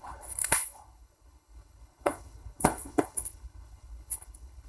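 About half a dozen sharp plastic clicks and knocks as a small plastic bottle and its screw cap are handled and set down on a hard tabletop, the loudest about a second in and near the middle.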